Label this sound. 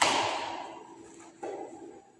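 bottle handling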